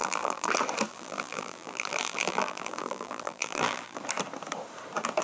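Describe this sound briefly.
Clear plastic toy packaging crinkling and rustling as a figure is unwrapped and handled.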